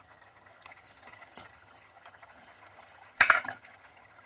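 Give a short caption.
Sliced onions, curry leaves and garlic frying in oil in a clay pot, with a spoon stirring and clicking against the pot.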